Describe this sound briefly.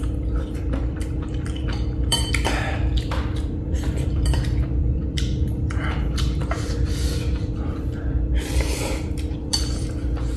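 A person eating very spicy ramen: short slurps, sniffs and heavy breaths throughout.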